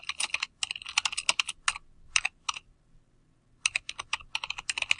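Typing on a computer keyboard: two quick runs of keystrokes with a pause of about a second between them.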